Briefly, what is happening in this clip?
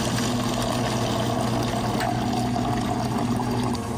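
Espresso-bar work sounds over a constant low machine hum: ice clicking and clattering in plastic cups and a scoop.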